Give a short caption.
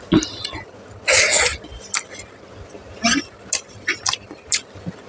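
Close-miked chewing of rice and fish curry eaten by hand.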